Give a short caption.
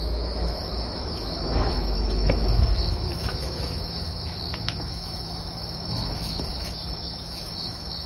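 Insects singing in a steady high-pitched trill.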